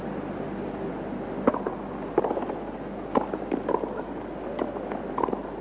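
Tennis rackets striking the ball: a serve about one and a half seconds in, then a quick doubles rally of sharp pops a fraction of a second to a second apart, over a steady background hiss.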